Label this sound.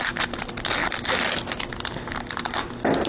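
card pack wrapper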